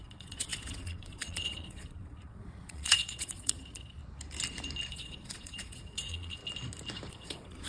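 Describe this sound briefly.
Metal split rings and small collar fittings clinking and jangling as they are worked by hand onto a dog collar's AirTag holder, in many small scattered clicks with a faint ringing.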